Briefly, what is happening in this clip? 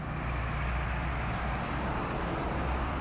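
Wind rushing over an action camera's microphone as a bicycle rides along a road, a steady noise with a heavy low rumble.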